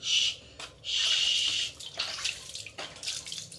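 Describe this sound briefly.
Water poured by hand over a kitten during a bath, splashing onto its fur and the tiled floor.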